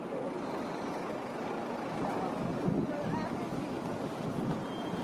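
Busy city street ambience: a steady wash of traffic noise mixed with the voices of passing people.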